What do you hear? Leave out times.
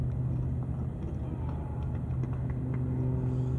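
Steady low engine hum, with faint scattered clicks over it.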